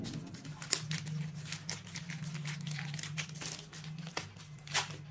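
Plastic protective sleeve crinkling and crackling as hands pull it open around a pen tablet, in a run of short, sharp crackles, loudest about a second in and again near the end, over a steady low hum.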